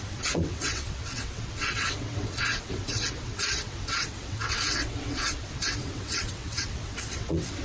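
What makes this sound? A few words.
safety razor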